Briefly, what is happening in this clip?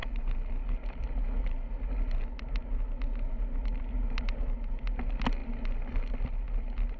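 Steady rumble of riding a bicycle along a road, low and constant, with scattered sharp clicks and rattles a handful of times.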